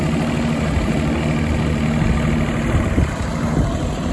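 Mercury Pro XS outboard motor running steadily, pushing the bass boat along under way, with a steady low engine note that wavers about three seconds in.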